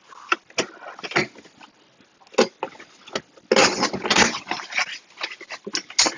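A box and its packing being handled: scattered light knocks and clicks, with a louder burst of rustling and a sharp knock about three and a half seconds in.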